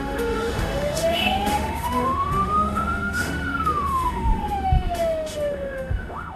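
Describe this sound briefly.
Police car siren in a slow wail, falling, rising and falling again.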